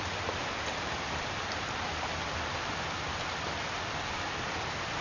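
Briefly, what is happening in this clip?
Steady rainfall: an even hiss of rain with scattered faint drop ticks, unchanging throughout.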